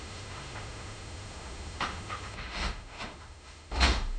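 Wooden front door being handled and opened: a few short latch clicks, then a louder knock with a deep thud about three and a half seconds in.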